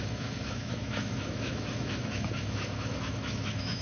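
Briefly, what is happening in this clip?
Mule trotting on a sand arena.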